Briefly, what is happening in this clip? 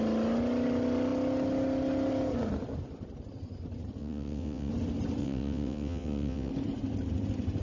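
Off-road vehicle engine idling.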